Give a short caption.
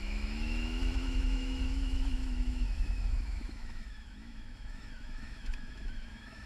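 Triumph adventure motorcycle engine under way on a dirt track, its revs rising and falling repeatedly as the throttle is opened and closed.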